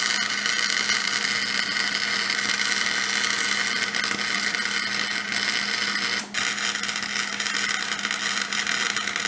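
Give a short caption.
Wire-feed welder arc laying beads on the steel spider gears of an open differential to weld it solid: a loud, steady crackling hiss.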